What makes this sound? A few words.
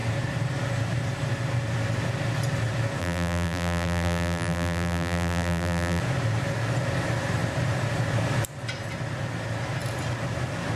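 gas burner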